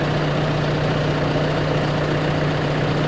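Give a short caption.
John Deere utility tractor's diesel engine running steadily with an even hum.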